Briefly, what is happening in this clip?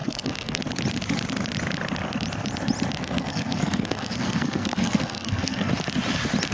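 Steady rumble and dense crackling rattle of a wooden sea kayak rolling on wheels over road pavement behind a bicycle, picked up through the hull by a camera mounted on the kayak.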